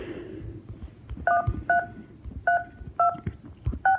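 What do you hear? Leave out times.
Touch-tone (DTMF) beeps from an iPad's dial pad.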